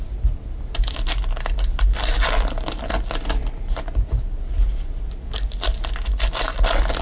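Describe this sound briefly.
Thin 2016 Topps Gold Label baseball cards being handled and sorted into piles.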